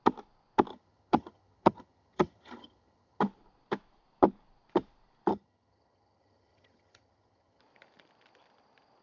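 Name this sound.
wood chopping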